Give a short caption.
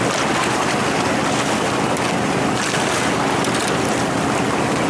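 Seawater lapping and splashing against the rocks of a breakwater, a steady wash broken by scattered sharp ticks and splashes.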